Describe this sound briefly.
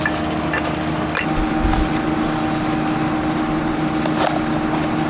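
Metal camp cooking gear being handled while setting up to cook rice: about a dozen sharp clinks and knocks at irregular intervals, a few with a brief metallic ring, over a steady low hum.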